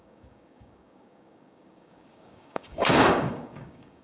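A golf driver striking a ball off a tee indoors: one sharp, loud crack about three seconds in that rings out briefly in the room. The ball was caught low on the clubface.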